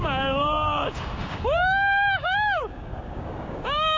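A man screaming and yelling in high, drawn-out cries while bungee jumping upside down on the cord, several separate yells with the longest about two seconds in. Wind buffets the microphone, most heavily in the first second and a half.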